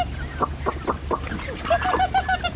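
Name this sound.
poultry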